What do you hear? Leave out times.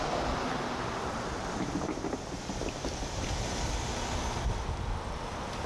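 Road traffic passing: cars and pickup trucks driving by with a steady rush of tyre noise, and wind buffeting the microphone in low rumbling gusts.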